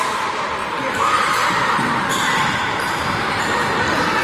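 Basketball game in a gym: the ball bouncing on the hardwood floor and a few short sneaker squeaks as players run up court, over the steady murmur of the crowd.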